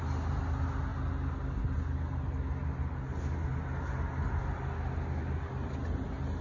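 Motor cruiser's engine running steadily under way: a continuous low drone.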